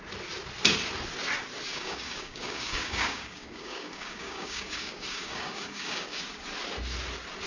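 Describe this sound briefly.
Hands rubbing shampoo lather into a wet dog's coat.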